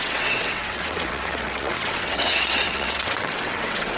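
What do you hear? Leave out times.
Wind buffeting the microphone and fat bike tyres rolling and crunching over a gravel dirt road while an electric bike rides along.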